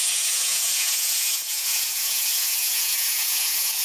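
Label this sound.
steam locomotive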